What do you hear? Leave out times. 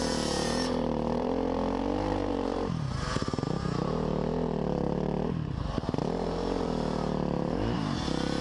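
Off-road motorcycle engine running hard, its pitch wavering as the throttle works through deep sand.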